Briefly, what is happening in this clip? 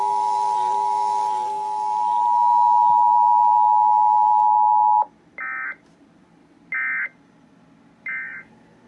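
Sage EAS Endec sending an Emergency Alert System weekly test through the rack's speaker.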